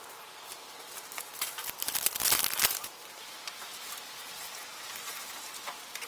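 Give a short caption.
Scattered light clicks, taps and scrapes of hand tools being worked on a tractor during a fan belt change.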